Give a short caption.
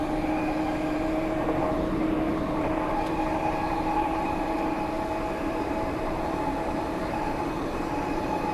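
Unrenewed Hitachi IGBT VVVF inverter and traction motors of an E231-1000 series EMU, heard at the gangway between cars: a steady whine over the running noise, rising slowly in pitch as the train gains speed.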